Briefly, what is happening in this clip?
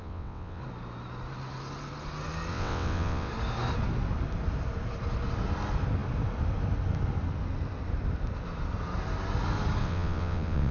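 Yamaha MT-09's three-cylinder engine accelerating through the gears in several rising climbs of revs.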